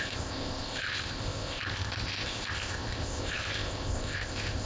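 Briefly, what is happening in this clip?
Aerosol spray paint can hissing as black fill-in is sprayed onto the wall, with small clicks scattered through.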